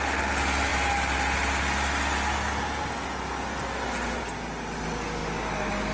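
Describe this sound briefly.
Massey Ferguson 385 tractor's diesel engine running steadily as it hauls a loaded soil trolley over a dirt track.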